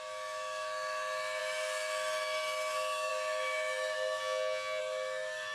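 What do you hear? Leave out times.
Federal Signal Thunderbolt 1000T rotating siren sounding its steady alert: a held two-note tone at constant pitch.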